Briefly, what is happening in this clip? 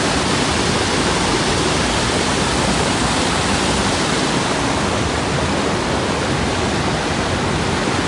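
Steady rush of water, an even hiss without a break.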